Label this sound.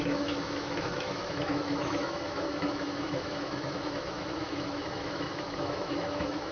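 meat grinder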